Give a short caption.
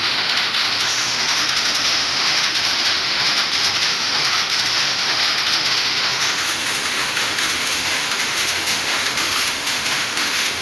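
A shed full of shuttle powerlooms weaving sarees, all running at once: a loud, dense, continuous mechanical clatter.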